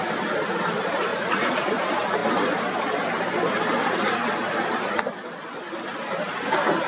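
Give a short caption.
Steady rushing noise of choppy water and breaking waves, with no clear engine note.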